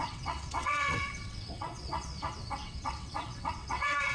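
Chickens clucking, with two louder drawn-out calls, one about a second in and one near the end, and soft quick clucks in between.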